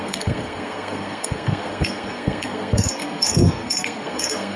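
Spinning reel being handled and taken apart by hand: a run of light clicks and dull knocks, then from about three seconds in sharper metal clinks that ring briefly, as its metal parts knock together.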